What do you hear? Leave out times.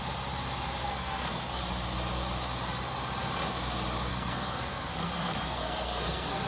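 Engine of a small rice-hauling tractor running steadily as it carries sacks of rice across a wet field.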